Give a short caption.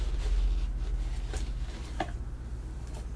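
Rustling and a few light clicks as a PSA-graded card slab in a plastic sleeve is pulled from its wrapping and handled, over a steady low hum.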